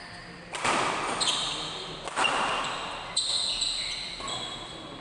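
Badminton rally: rackets striking the shuttlecock about three times, each sharp hit ringing on in the hall's echo, with sneakers squeaking on the court between shots.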